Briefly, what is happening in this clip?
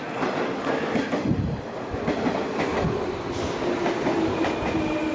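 Orange electric commuter train pulling in along a station platform and slowing: wheels clicking over the rail joints, and a whine that falls in pitch as it brakes.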